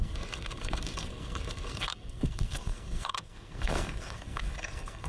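Irregular metallic clicks and clinks of a wrench and terminal hardware being handled on RV battery posts, with two sharper clanks about one and a half and three seconds in, over a low rumble.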